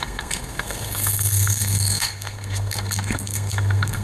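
Small clicks and rustles of hands opening a small cardboard box and handling a pair of metal tweezers, with one sharp click about two seconds in. A low steady hum sits underneath from about a second in.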